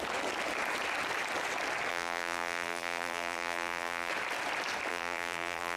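Audience applauding: a dense patter of many hands clapping that breaks out suddenly and holds steady.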